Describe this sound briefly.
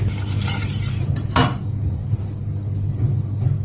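A wire whisk stirring a milk mixture in a stainless steel pot.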